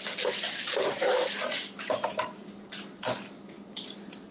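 A knife cutting through an onion and its dry, papery skin crackling on a plastic cutting board, with a sharp knock about a second in. Scattered clicks and taps follow as the skin is peeled by hand.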